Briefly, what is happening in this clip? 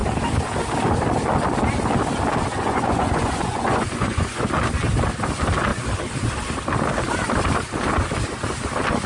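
Speedboat under way: wind buffeting the microphone over the drone of the boat's motor, with irregular thumps as the hull slaps the chop.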